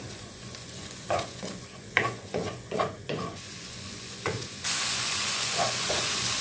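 Finely chopped onion sizzling in olive oil in a nonstick frying pan while a spoon stirs it, scraping across the pan several times. A bit over four seconds in, the sizzle jumps to a louder, steady hiss as the onion fries.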